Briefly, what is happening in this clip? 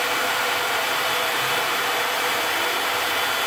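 CNC Tensilkut III's spindle running a two-flute bit through poplar, milling out a tensile specimen: a loud, steady whine over constant cutting noise.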